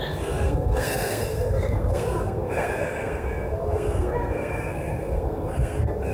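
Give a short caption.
Wind rumbling on the phone microphone.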